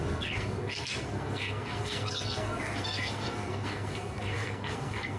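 A cage of zebra finches calling: many short, nasal chirps and squawks from several birds overlapping throughout. A brief loud rustle comes right at the start.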